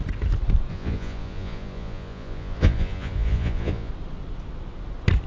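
Hands rummaging through a heap of fallen apples, the apples knocking against each other in scattered short knocks, a pair of them close together near the end.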